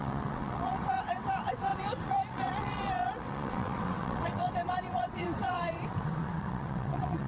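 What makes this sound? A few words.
traffic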